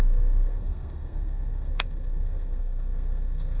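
Car engine and road rumble heard from inside the moving car's cabin, a deep steady rumble that is louder for the first half-second and then eases off. A single sharp click sounds about two seconds in.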